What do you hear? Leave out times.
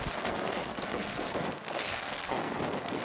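Many New Year's Eve fireworks going off at once: a dense, unbroken crackling and popping of rockets and crackling shells.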